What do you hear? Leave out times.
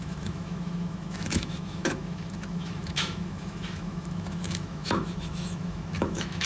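Chef's knife slicing a green bell pepper into thin strips on a wooden cutting board.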